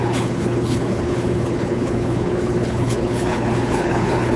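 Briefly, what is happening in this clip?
Crochet hook working yarn in single crochet stitches: faint scratchy clicks and rustles over a steady low hum.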